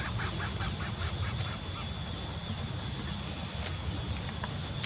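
Insects trilling in the grass: a high, thin steady trill that stops and starts, with a rapid even pulsing chirp in the first two seconds, over a low rumble.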